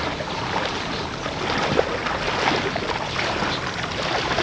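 Water sloshing and splashing around the legs of someone wading through knee-deep shallows, irregular and steady in level, over a constant outdoor hiss.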